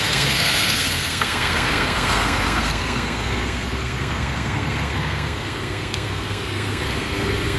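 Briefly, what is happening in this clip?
Roadside traffic: the engines of a heavy tanker truck and passing cars running close by, a steady low rumble throughout, with voices mixed in.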